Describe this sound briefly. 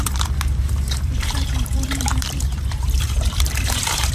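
Water scooped and poured from a small plastic cup into a plastic basin, with splashes and light knocks of the cup, over a steady low rumble.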